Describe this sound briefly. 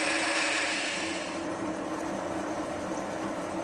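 Milling machine spindle running with a drill bit cutting into a metal block, a steady whir with a loud hissing cutting noise.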